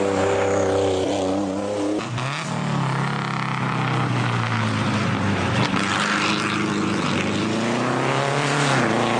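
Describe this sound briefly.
Historic racing car engine climbing a hill at full throttle, its pitch rising through each gear and dropping sharply at the shifts, several times over.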